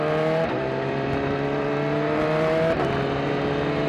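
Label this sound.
motorcycle engine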